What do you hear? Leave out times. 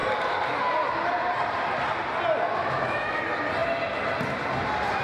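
A futsal ball being kicked and bouncing on a hard indoor court during play, over a steady mix of children's and spectators' voices echoing in a large gymnasium.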